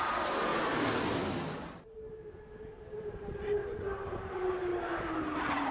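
Jet aircraft flying past: a loud, even rush of jet engine noise that cuts off about one and a half seconds in. Then a quieter engine whine follows whose pitch slowly falls as a plane goes by.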